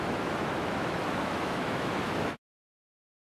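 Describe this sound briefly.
Surf washing up a shallow sandy beach: a steady rush of small breaking waves and wash.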